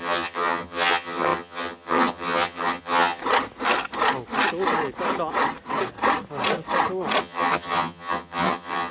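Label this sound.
hand saw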